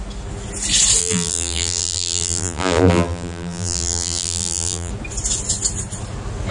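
A brush scrubbing small metal drill-gearbox parts in a cup of cleaning liquid, in spells of swishing hiss, with one loud knock about two and a half seconds in.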